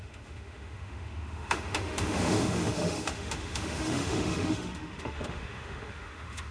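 Hitachi diesel-electric locomotive running light over the track directly above: a low engine and running rumble builds to its loudest from about one and a half to four and a half seconds in as the locomotive passes overhead, then eases off as it moves away. Sharp clicks come through it from the wheels on the rails.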